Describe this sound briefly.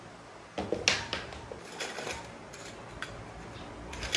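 Light clicks and clatters of pin badges knocking against each other and against a clear plastic compartment box as they are handled.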